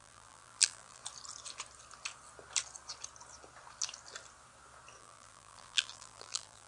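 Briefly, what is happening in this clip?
A person chewing a last mouthful of food with the mouth closed: scattered faint wet mouth clicks and smacks over near silence.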